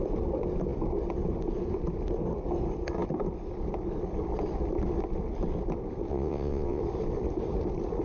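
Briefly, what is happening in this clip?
Cyclocross bike riding fast over bumpy grass: a steady, rough rumble of knobby tyres and a rattling bike, with frequent sharp knocks from bumps.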